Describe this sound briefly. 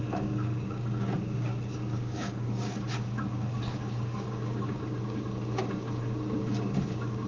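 Compressor of a 1930s General Electric CK Monitor Top refrigerator running with a steady hum, with refrigerant flowing through the evaporator as the unit cools. A few light clicks and taps sound over the hum.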